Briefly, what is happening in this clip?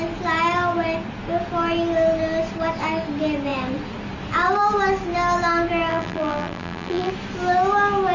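A young girl singing, with long held notes and short breaks between phrases.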